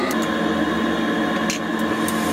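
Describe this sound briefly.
Wood lathe running, a steady motor hum of several fixed tones with scattered light clicks.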